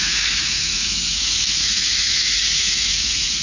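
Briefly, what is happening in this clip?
Soapy foam being wiped with a wad of cloth close to the microphone.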